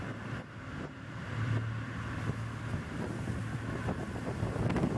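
Passenger ferry's engine droning steadily, with wind on the microphone and rushing water from the wake; the wind buffeting grows stronger near the end.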